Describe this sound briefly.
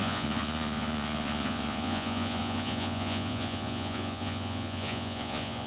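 Small engine of a three-wheeled mototaxi running steadily.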